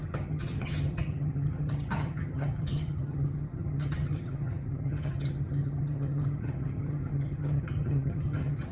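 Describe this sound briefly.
Eating chicken biryani by hand: fingers mixing and scooping rice against a plate, with scattered small clicks and chewing sounds. A steady low hum runs underneath.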